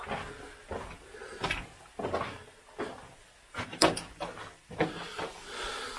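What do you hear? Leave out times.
Footsteps crunching and scuffing on the loose rock floor of a mine tunnel.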